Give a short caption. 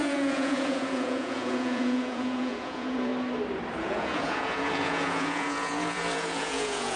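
Several endurance prototype race cars passing at racing speed.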